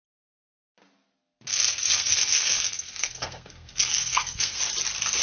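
Silence for almost two seconds, then a thin plastic grocery bag rustling and crinkling as it is handled and loaded, with a few light knocks.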